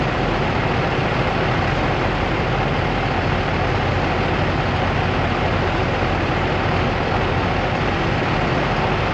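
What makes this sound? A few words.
truck engine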